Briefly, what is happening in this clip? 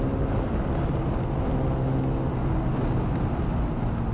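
Sport motorcycle engine running at cruising speed under a steady rush of wind and road noise. Its pitch holds steady.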